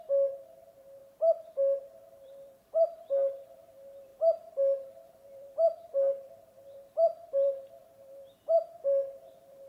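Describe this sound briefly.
Male common cuckoo giving its two-note "cuck-oo" call, a higher note falling to a lower one.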